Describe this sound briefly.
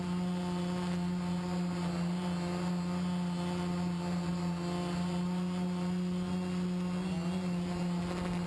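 Multirotor drone's electric motors and propellers running with a steady whining hum, recorded by the drone's onboard camera.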